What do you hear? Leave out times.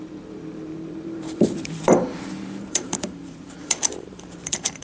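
Chrome quarter-inch drive ratchet and socket clicking and clinking as they are handled, about ten sharp metal clicks spaced unevenly.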